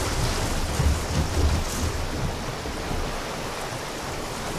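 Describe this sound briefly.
Fast river water rushing through a riffle around a drift boat, with gusts of wind buffeting the microphone.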